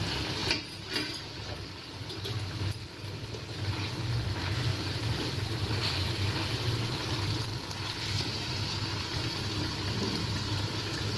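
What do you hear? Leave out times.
Marinated chicken pieces frying in oil in a kadai on a low flame: a steady sizzle.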